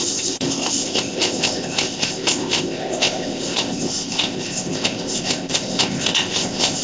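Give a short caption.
Knife dicing peeled potatoes on a plate: rapid, irregular clicks and taps of the blade against the plate as the potato is cut into small pieces.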